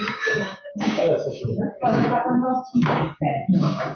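Indistinct talking by several people in a room, with light handling of kitchen utensils.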